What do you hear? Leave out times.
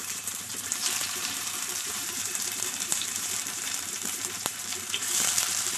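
Soybean cutlets shallow-frying in hot oil on a flat griddle: a steady crackling sizzle.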